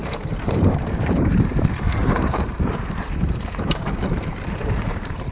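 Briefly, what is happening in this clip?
Wind buffeting the microphone of a camera on a mountain bike riding down a dirt trail, over a low rumble of tyres on loose ground and scattered small clicks and rattles from the bike.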